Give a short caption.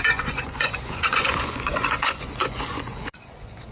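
Metal tarp pole sections clinking and rattling as they are handled and pulled from their bag.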